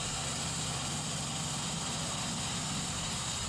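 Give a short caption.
The 13 HP Honda single-cylinder engine of a band sawmill, running steadily.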